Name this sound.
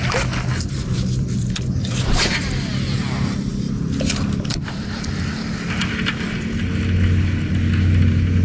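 trolling motor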